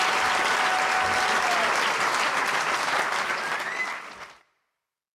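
Concert crowd applauding and cheering, fading out to silence about four and a half seconds in.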